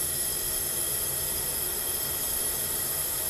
E Prentiss St, Iowa City, IA, USA - Midnight Walkers of the Quiet East Side
This recording was set on a front porch of a house in Iowa City on the queiter part of town at midnight. It captures some late-night people out and about in the city of Iowa City.